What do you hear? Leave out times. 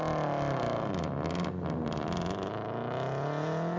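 Rally-sprint cars' engines revving hard and pulling away, the pitch climbing and dropping through gear changes.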